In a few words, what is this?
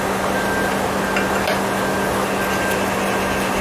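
room tone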